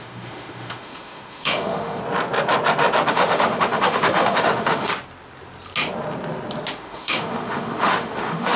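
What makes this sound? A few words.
heat gun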